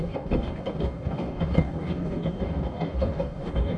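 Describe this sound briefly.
Front-loading washing machine in its wash phase: the drum turning and tumbling laundry through soapy water, with sloshing and small irregular knocks over a steady low hum.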